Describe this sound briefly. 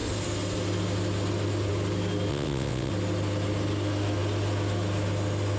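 Wood-Mizer LT70 bandsaw mill running, its band blade cutting through a board with a loud, steady drone.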